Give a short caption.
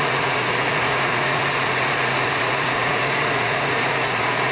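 Steady machinery drone of a running dry-batch concrete plant.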